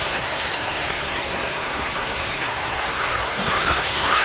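Mountain stream running over rocks: a steady, faint rush of water.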